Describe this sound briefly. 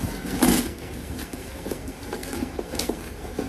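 Cats and kittens moving about and eating: scattered light taps, clicks and rustles from paws, kibble and cardboard.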